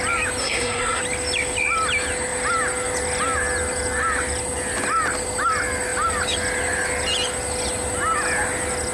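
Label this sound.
birds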